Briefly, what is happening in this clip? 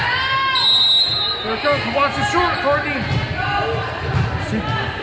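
A volleyball being hit and bouncing on a hardwood gym floor, heard as repeated dull thuds, mixed with the calls and chatter of players and spectators echoing in a large gymnasium.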